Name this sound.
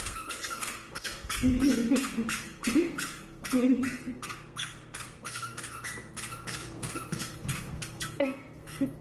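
squeaky shoes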